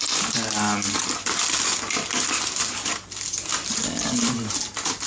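Plastic packaging crinkling, with light clicks and rattles as the small brackets, screws and clips of a CPU cooler's mounting kit are handled. A brief murmured voice comes in about half a second in and again about four seconds in.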